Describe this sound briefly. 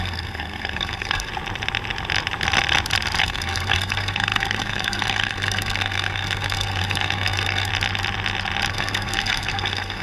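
Motor scooter engine running at road speed.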